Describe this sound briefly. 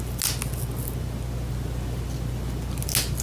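Romaine lettuce leaves being handled and pushed onto toothpicks: three short, crisp snaps.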